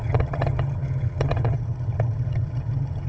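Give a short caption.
Bicycle riding noise picked up by a handlebar-mounted GoPro Hero 4: a steady low rumble of wind and vibration, with frequent clicks and rattles as the tyres roll over wooden boardwalk planks and a paved path.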